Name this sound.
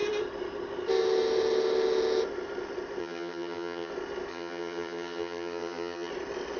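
RC truck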